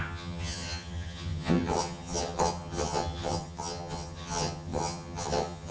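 Metal spoon scraping semolina around the bottom of a kadhai as it is roasted, in repeated rasping strokes about two or three a second from about one and a half seconds in. It begins with a short clatter.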